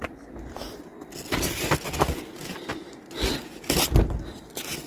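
Footsteps crunching and scuffing on a gravelly, rocky trail: irregular crunches that begin about a second in, after a quiet start.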